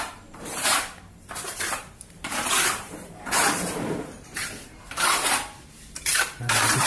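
A plastering trowel scraping wet cement across a rough wall in short repeated strokes, about one a second, smoothing the render.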